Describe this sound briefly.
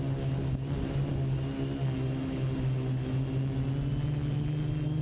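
A quadcopter's brushless motors and propellers buzz loud and steady, heard through the camera mounted on the drone itself, the pitch shifting slightly as the throttle changes.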